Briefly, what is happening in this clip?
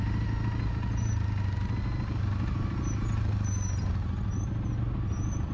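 CFMOTO 625 ATV engine running steadily at low speed while crawling along a dirt forest track, with short high squeaks now and then.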